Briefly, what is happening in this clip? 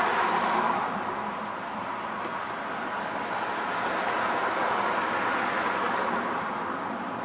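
Road traffic passing.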